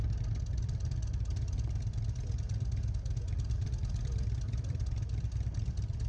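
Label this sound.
motorcycle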